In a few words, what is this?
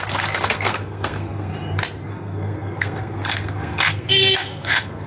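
plastic toys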